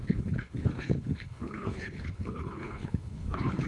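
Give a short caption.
Two dogs, a Jack Russell terrier and a larger dog, growling in irregular surges as they play tug-of-war over a stick.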